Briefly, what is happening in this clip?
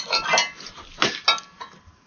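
Small steel nuts and washers clicking and clinking as they are unscrewed off bolts and handled by hand.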